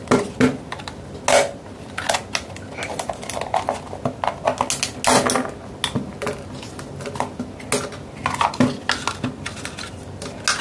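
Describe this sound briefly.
Irregular plastic clicks, taps and snaps as a screwdriver pries apart the snap-fit plastic housing of a Bluetooth speaker, with a few louder cracks among the lighter ticks.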